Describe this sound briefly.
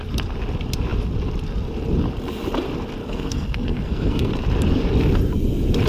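Wind rushing over the microphone of an Ibis Ripley mountain bike descending dirt singletrack at speed, with tyres on dirt and frequent clicks and rattles from the bike over bumps.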